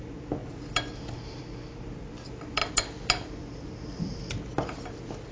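Light clicks and clinks of a small metal carburetor and its gasket being handled and fitted against a trimmer's plastic housing: scattered sharp clicks, three in quick succession about two and a half seconds in, over a faint steady hum.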